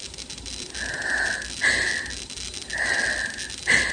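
A woman crying quietly: a run of four shaky breaths and sniffles, about one a second, starting about a second in.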